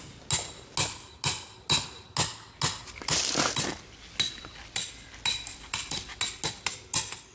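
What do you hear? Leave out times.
A hammer driving metal tent pegs into gravelly ground.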